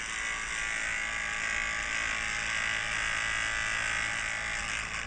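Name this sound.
electric fan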